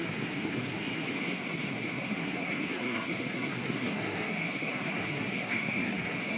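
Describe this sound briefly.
Automatic car wash running: rotating cloth brushes and water spray over a vehicle, with the tunnel machinery making a steady rushing, whirring noise.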